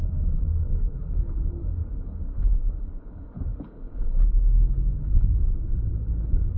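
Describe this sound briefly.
Car driving, a steady low rumble of engine and road noise.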